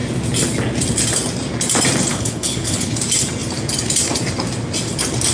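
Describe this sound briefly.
Pair of metal butterfly knives clinking against each other in scattered, sharp clicks as they are swung.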